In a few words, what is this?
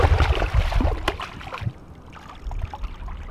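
fish splash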